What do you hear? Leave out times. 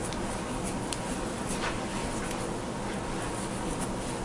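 Crochet hook working yarn through a row of double crochet stitches: faint, irregular soft scratches and ticks over a low steady room hum.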